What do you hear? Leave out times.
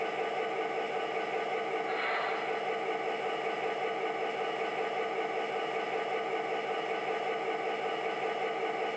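MTH Proto-Sound 2.0 sound system in an O-gauge Norfolk Southern GP35 model locomotive, playing a diesel engine idling steadily through the model's speaker.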